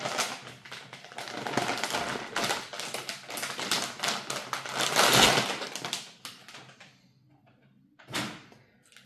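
Crinkling and rustling of a plastic anti-static bag as a graphics card is slid out of it, loudest about five seconds in, then dying away, with one last short rustle about eight seconds in.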